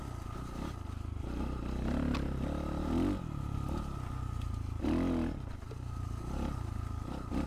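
XPro Templar X 250cc dirt bike engine, fitted with a 30mm NIBBI carburetor, running at trail speed with the throttle opened in short surges every few seconds. Clatter and scraping are mixed in as the bike works over rough woodland ground.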